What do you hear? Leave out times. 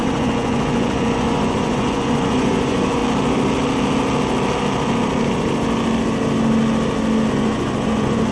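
Donzi performance powerboat engines running hard at speed, a steady, loud drone.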